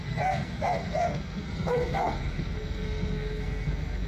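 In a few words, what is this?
dog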